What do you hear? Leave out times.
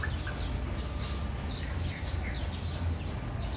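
Small birds chirping in quick, scattered bursts, over a steady low rumble.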